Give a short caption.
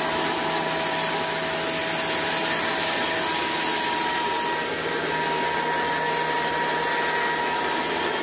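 A couple of brief knocks.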